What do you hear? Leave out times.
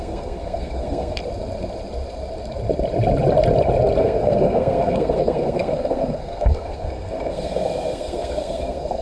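Underwater sound of a scuba diver breathing through a regulator: gurgling rushes of exhaled bubbles a few times, with short hisses of inhalation between them.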